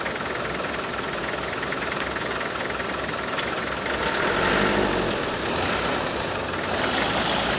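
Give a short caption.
Tracked armoured vehicles' engines running and their tracks moving as they drive off along a gravel track.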